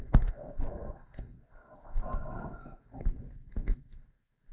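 Stylus tip tapping and scratching on a tablet screen during handwriting: a scatter of irregular clicks and short scrapes.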